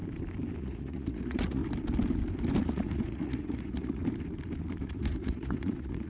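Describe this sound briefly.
Low, rumbling wind and handling noise on a small camera's microphone as it is carried along, with scattered clicks and knocks throughout.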